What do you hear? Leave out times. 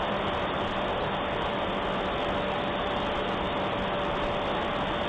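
Electric motor and propeller of a Reptile S800 RC plane running steadily in flight, heard from the onboard camera with heavy airflow rush over its microphone.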